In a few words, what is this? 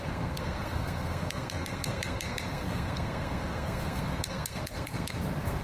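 screwdriver tapping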